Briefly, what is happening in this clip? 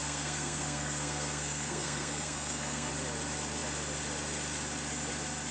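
Small tractor sprayer's engine running steadily at an even pitch.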